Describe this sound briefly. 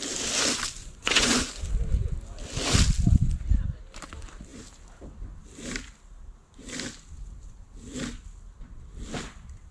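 Plastic leaf rake dragged across lawn grass and fallen twigs, stroke after stroke, the twigs crackling.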